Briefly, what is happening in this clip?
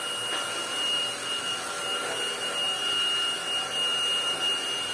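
Perysmith Xtreme Pro XP6 cordless stick vacuum running steadily with a high whine as its floor head is pushed over a wooden floor.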